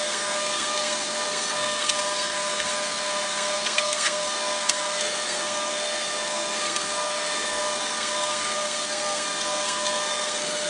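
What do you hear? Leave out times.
Steady whirring hiss with a constant hum from an electric fan running.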